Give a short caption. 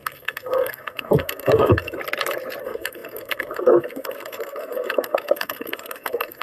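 Muffled underwater sound picked up by a submerged camera: a steady hum, such as a boat engine carried through the water.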